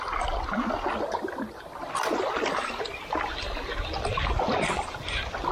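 Small waves lapping and splashing irregularly, with one sharp tick about two seconds in.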